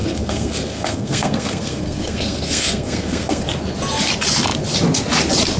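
Gloved hands raking and pressing coarse salt in a plastic basin to salt mullet roe: faint, irregular rustling and crunching of salt grains with small clicks.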